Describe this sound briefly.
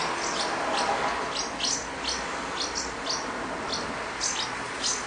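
Common house martins chirping.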